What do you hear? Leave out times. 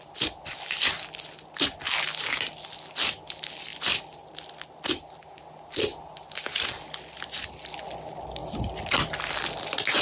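Floam slime packed with foam beads being kneaded and squeezed by hand.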